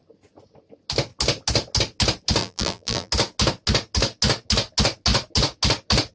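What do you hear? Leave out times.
Hand-held plunger food chopper pumped repeatedly onto diced vegetables on a cutting board.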